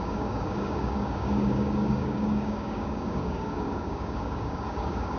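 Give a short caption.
Steady hum of distant city road traffic heard from a high window.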